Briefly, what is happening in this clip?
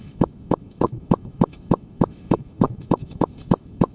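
Steady ticking.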